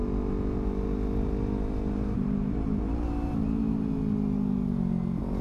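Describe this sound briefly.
Kawasaki Z250's parallel-twin engine pulling steadily while riding, its pitch climbing slowly.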